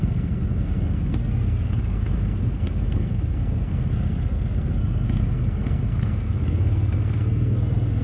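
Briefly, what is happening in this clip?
ATV (quad bike) engine running while riding.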